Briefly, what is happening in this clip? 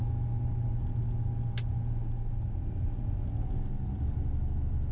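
Western Star heavy truck's diesel engine running in the cab as the truck drives along. Its low drone shifts in pitch a couple of times.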